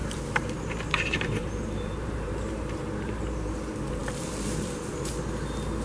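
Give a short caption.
Steady insect buzzing, like flies or bees.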